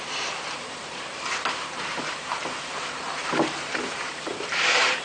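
Soft handling noises at a whiteboard as the written board is cleared: a few light knocks, the loudest about three seconds in, then a short rubbing swish near the end.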